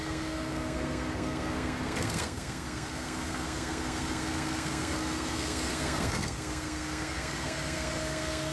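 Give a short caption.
Truck-mounted concrete boom pump pumping concrete: its engine and hydraulics run steadily.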